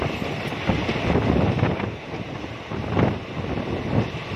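Wind buffeting the microphone held out of a moving passenger train's window, over the running rumble of the coaches on the track, with a louder thump about three seconds in.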